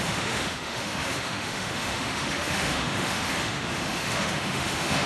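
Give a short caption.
Several paper cup forming machines running together, giving a steady, dense mechanical noise.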